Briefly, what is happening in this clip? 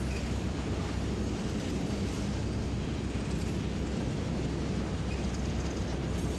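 Freight cars rolling past close by, a steady loud rumble and clatter of steel wheels on rail.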